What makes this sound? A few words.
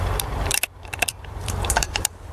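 revolver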